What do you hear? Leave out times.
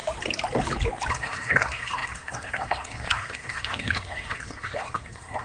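Lake water lapping and splashing against the hull of a small trimaran under sail: many small, irregular splashes and trickles with no motor.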